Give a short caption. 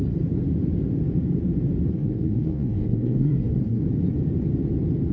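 Steady low roar of engine and airflow noise inside the cabin of a Boeing 737-800 in flight, with a faint high whine held over it.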